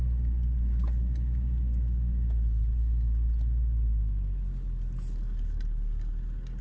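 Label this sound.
car engine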